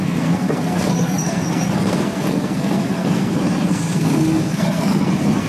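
Many heavy touring motorcycles rolling past slowly in a dense line, their engines a steady, continuous low rumble, with crowd voices mixed in.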